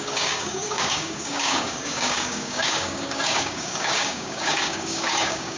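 PFM Hurricane flow-wrapping machine with an Etipack Whizzy labeller running: a sharp mechanical clack about every 0.6 seconds over a steady motor hum.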